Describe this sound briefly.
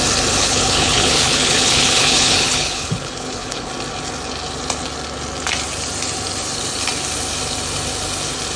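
Butter and oil sizzling in a hot cast-iron skillet.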